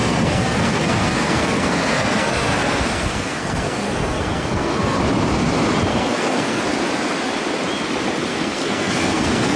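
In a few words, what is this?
ocean waves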